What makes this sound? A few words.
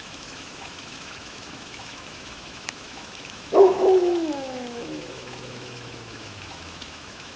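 animal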